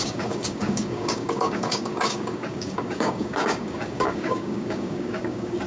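Irregular light clicks and taps of a circuit board and its wiring harness being handled and worked into a tape deck's metal chassis. The clicks come unevenly and stop about four seconds in.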